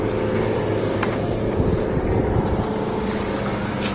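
An engine running steadily: a low, continuous hum with no change in pitch.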